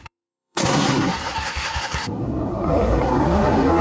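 After a brief gap, a van engine runs and then revs up as the van drives off, its pitch rising steadily over the last second or so.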